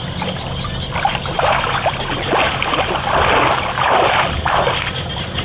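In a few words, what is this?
frog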